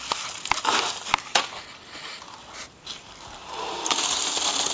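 Gritty scraping of wet concrete mix with a few sharp knocks, then a bucket of wet concrete poured out in a loud, gritty rush about three and a half seconds in.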